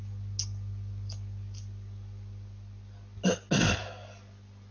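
A man clears his throat in two short bursts about three and a half seconds in, over a low steady electrical hum. A few faint clicks come in the first two seconds.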